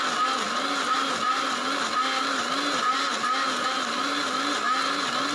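Electric mixer-grinder running steadily, grinding a thick paste of sautéed greens, garlic, tomato and spices. Its motor whine wavers up and down about twice a second as the load churns in the jar.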